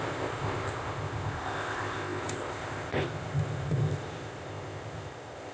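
Small hand tools handled on a silicone repair mat: one sharp click about three seconds in and a few faint ticks, over a steady low hum and hiss that fades out about four seconds in.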